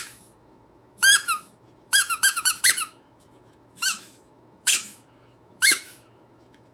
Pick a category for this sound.
Sound effects > Objects / House appliances